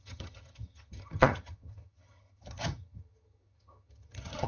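Large knife cutting through crisp toasted bread slices topped with melted cheese, in several short rounds of crunching, with the blade thudding onto a wooden cutting board.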